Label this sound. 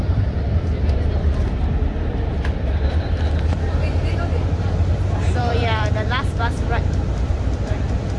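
bus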